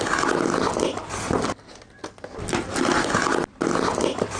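Small knife blade slitting plastic packing tape along a cardboard box's seams, a crackling, tearing rasp in three strokes, the first the longest.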